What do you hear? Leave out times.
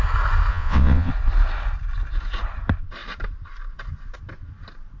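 Skis sliding and scraping over packed snow on a traverse, with wind rumbling on the microphone.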